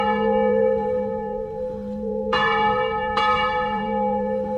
Soundscapes > Urban
Subject : Recording the church bells in Gergueil. Date YMD : 2025 August 31. Sennheiser MKE600 with stock windcover. P48, no filter. A manfroto monopod was used. Weather : Probably windy and a not far from raining. Processing : Trimmed and normalised in Audacity.